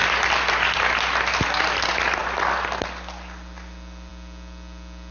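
Congregation applauding, the clapping dying away over about three seconds. A single sharp knock comes near the end of the clapping, then a faint steady hum remains.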